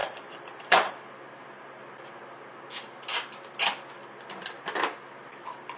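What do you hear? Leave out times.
Tin snips cutting around the bottom of a plastic water bottle: a run of sharp snips and plastic crackles.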